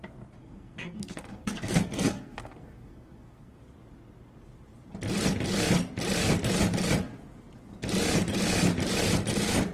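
Industrial single-needle sewing machine stitching a seam in runs: a few short bursts first, then two longer runs of about two seconds each, with a single click near the end.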